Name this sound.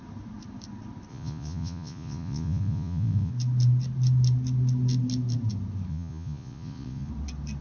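dip pen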